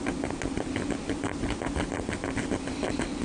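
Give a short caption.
Wooden ear pick scratching close to the microphone.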